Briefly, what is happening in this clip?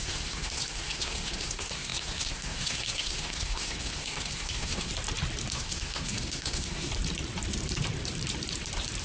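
Steady rain falling, with many individual drops ticking close by over a low, even rumble.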